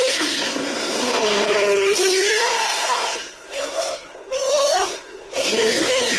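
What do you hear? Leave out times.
Traxxas T-Maxx nitro RC truck's modded 3.3 engine with a drilled-out resonator pipe, revving hard in repeated bursts as the truck is driven, its pitch rising and falling, and dropping back toward idle between bursts.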